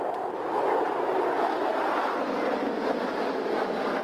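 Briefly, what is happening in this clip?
Jet noise from four F-16 fighters flying over in tight formation.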